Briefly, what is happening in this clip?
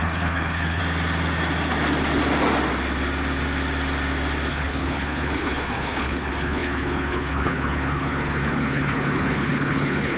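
Wood chipper's engine running steadily, its note shifting now and then.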